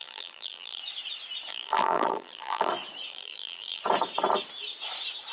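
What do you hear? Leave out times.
Insects chirping steadily.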